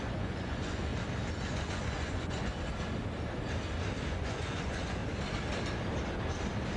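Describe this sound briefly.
Loaded coal train's steel-bodied hopper wagons rolling past on steel rails: a steady, unbroken noise of wheels on track that holds an even level throughout.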